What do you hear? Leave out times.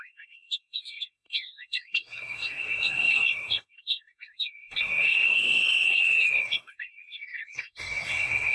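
Crested partridge (Rollulus rouloul) calling.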